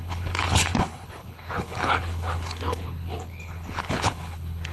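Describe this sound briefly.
Golden retriever making a series of short, sharp sounds while playing in the grass.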